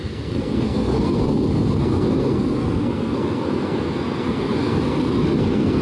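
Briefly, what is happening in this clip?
Sea surf: waves breaking and foam washing up a sandy beach.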